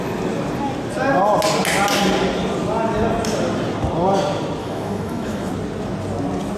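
Coaches and spectators shouting instructions across a large echoing hall during a grappling match, with a quick run of three sharp smacks about one and a half seconds in.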